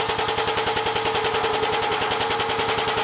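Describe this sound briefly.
RogueFab M601 tubing bender being powered through a bend in 1.5-inch steel tube.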